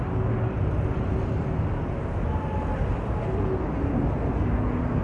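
Steady city street noise: car traffic running, an even rumble with no single event standing out.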